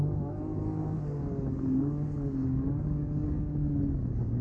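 Jet ski engine running at speed, its pitch wavering slightly, with wind noise on the microphone and the hiss of water spray.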